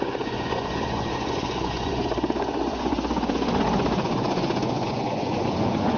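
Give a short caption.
Mil Mi-8 helicopter passing low and close: its main rotor is chopping rapidly over the engine noise, loud and steady.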